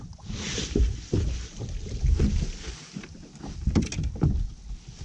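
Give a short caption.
Gusty wind on the microphone and water lapping against a bass boat's hull, with scattered knocks and clicks on the deck.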